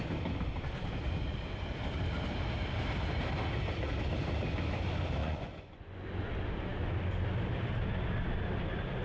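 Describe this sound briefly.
Two GE DX-class diesel locomotives working hard in a high notch on a grade as they pass.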